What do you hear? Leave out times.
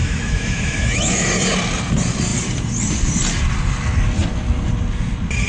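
Large radio-controlled truck driving over grass.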